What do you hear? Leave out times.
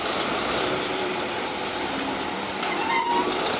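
Diesel shunting locomotive's engine running as it moves slowly along the platform, growing louder as it comes closer.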